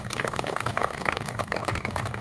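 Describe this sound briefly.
Audience applauding.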